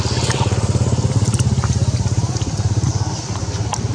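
A small engine running steadily nearby, giving a low, rapidly pulsing drone, with a few faint clicks over it.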